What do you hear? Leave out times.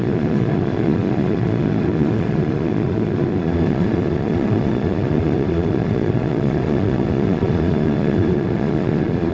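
Steady jet engine and airflow noise inside the cabin of a Boeing 767-300 airliner on final approach: an even low rumble with faint steady whine tones above it.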